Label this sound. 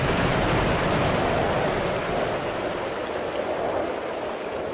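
noise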